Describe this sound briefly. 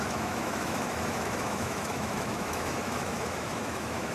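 Forklift engine running as it pushes a long line of wheeled plastic bulk bins, the bins rattling as they roll over the pavement, steady throughout.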